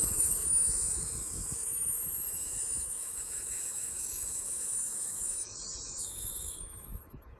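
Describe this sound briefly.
SMPS Micro ultrasonic milk stirrer running with its probe in a milk sample: a steady high-pitched hiss.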